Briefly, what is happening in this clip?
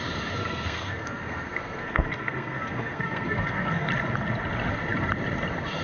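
Underwater sound on a scuba dive.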